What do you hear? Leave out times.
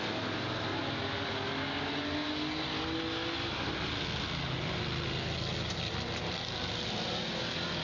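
Several super banger race cars' engines racing on the track at once, overlapping, with their pitch rising repeatedly as they accelerate.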